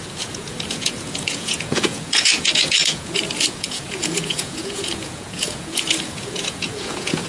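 Lego plastic pieces clicking and clattering as plates are handled and pressed back onto the remote, with a quick flurry of sharp clicks about two seconds in.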